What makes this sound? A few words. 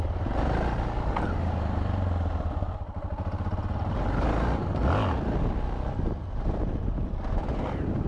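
motorcycle engine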